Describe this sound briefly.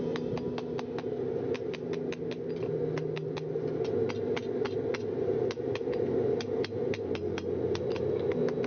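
Hand hammer striking a red-hot steel cleaver blank on an anvil, a steady run of rapid, regular blows as the blade is forged.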